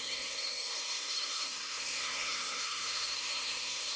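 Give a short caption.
Parkside PDOS 200 200 W bench grinder grinding the head of a small steel nail pressed hard against the wheel.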